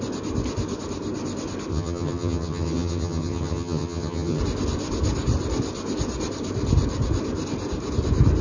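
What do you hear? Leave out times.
Colour pencil scratching on paper in irregular back-and-forth shading strokes.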